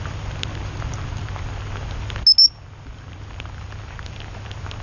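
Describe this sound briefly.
Steady rain pattering, with scattered light ticks of drops.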